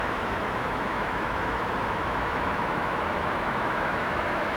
Soundscapes > Nature
Continuous traffic noise with multiple cars driving in the background.
noise, vehicles, road, ambience, traffic, city, street, cars